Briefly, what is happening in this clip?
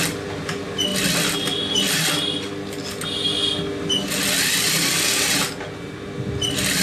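Industrial sewing machine stitching in a string of short bursts.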